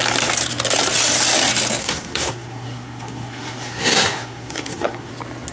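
Handheld rustling and handling noise for about two and a half seconds, then quieter, with a brief swell about four seconds in and a sharp click about a second later; a low steady hum runs underneath.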